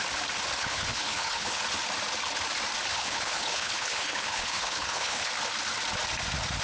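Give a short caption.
Small waterfall pouring from a stone wall and splashing steadily into a shallow pool below.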